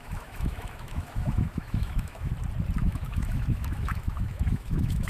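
Water trickling and lapping around a small wooden boat as a wet fishing net is hauled in hand over hand, over an uneven low rumble.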